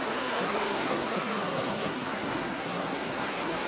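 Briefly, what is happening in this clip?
Steady, even rushing of sea surf and wind, without distinct breaks or surges.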